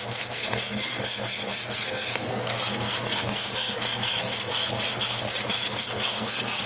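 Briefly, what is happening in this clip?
Steel kitchen knife drawn again and again through a handheld pull-through knife sharpener.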